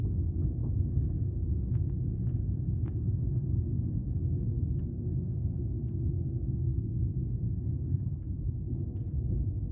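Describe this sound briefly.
Car driving slowly, heard from inside the cabin: a steady low rumble of engine and road noise, with a few faint clicks.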